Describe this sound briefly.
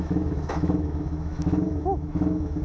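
Motorstar Z200 engine in a custom classic-style build, idling steadily with a crisp exhaust note.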